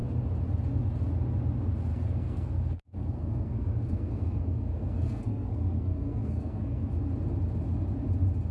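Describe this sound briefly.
Steady low road rumble heard from inside a vehicle travelling at speed on a highway.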